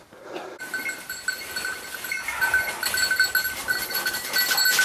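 A hunting dog's bell jingling as the dog moves through brush and dry leaves, starting about half a second in and growing louder as it comes closer.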